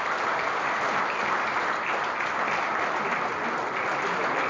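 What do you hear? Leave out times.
A room of guests applauding steadily, a dense, even clapping.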